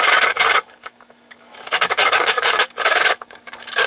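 Hand blade cutting through drywall along the outline for an outlet box: rasping, scraping strokes in four bursts separated by short pauses.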